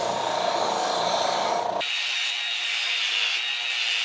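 Horizontal belt sander running with a wooden throat-plate insert blank held against the belt, sanding down its rounded end to fit the saw's opening. About two seconds in the sound abruptly turns thinner and higher.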